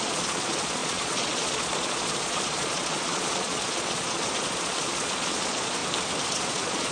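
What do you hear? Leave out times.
Heavy rain falling steadily: an even hiss of downpour with a fine patter of drops, unchanging in strength.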